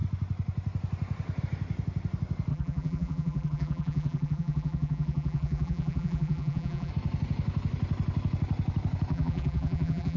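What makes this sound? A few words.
motorcycle engine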